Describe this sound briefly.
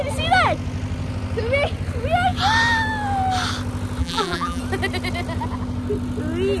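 Girls shrieking and laughing excitedly.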